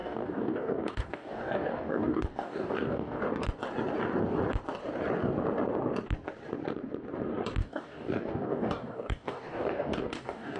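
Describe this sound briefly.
Fireworks going off all over the city at once: a continuous din of distant bursts and crackling.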